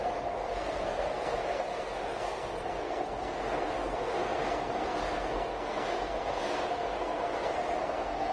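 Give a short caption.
Steady running noise heard from inside a moving SEPTA Market-Frankford Line subway-elevated car (an M-4 car), from its wheels on the rails, with faint repeated clicks over the rail joints.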